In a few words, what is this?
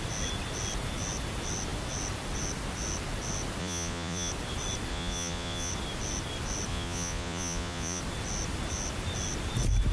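insects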